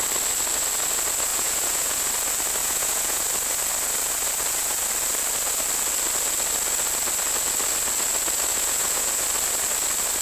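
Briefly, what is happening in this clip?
Steady static hiss with a thin high whistle running through it, unchanged throughout: the empty audio channel of an analog FPV video receiver, not sound from the aircraft.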